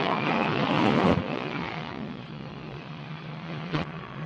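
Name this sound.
jet engine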